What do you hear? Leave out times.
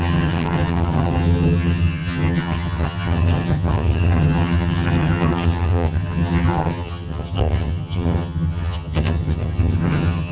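Wind buffeting the camera microphone and the knobby tyres of a Propain Tyee full-suspension mountain bike rolling fast down a dry dirt trail, with clicks and rattles over bumps. A high whir comes and goes throughout.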